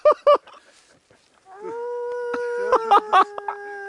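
A person howling like a wolf: a few short yips, then from about two seconds in one long held howl that drops a little in pitch partway through.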